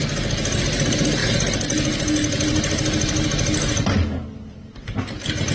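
Siruba industrial sewing machine stitching at a steady, fast rate, stopping abruptly about three and a half seconds in and starting up again near the end.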